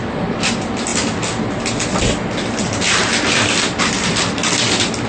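Kitchen handling noises: scattered clicks, scuffs and rustles of items being moved about, with one sharp knock a little before the middle.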